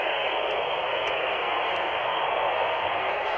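FM handheld transceiver's speaker hissing steadily with the squelch open, static on the IO-86 satellite downlink with no voice coming through.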